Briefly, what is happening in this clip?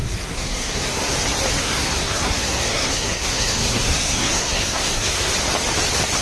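Heavy rain pouring down steadily, with wind rumbling on the microphone.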